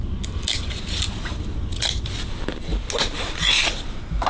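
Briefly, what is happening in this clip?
Irregular, scattered clicks, taps and short scrapes of bamboo sticks and hand tools being handled on a wooden workbench.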